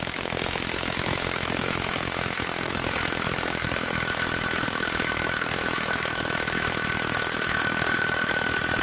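Craftsman CMCF940 brushless high-torque impact wrench hammering steadily at full trigger on a torque test rig, run in reverse for a 10-second maximum-torque pull. Rapid blows with a steady high whine over them, starting sharply.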